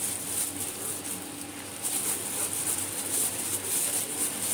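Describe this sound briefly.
Thin plastic carrier bag rustling and crinkling on and off as hands work raw chicken pieces and marinade inside it, with a hand scraping marinade out of a bowl.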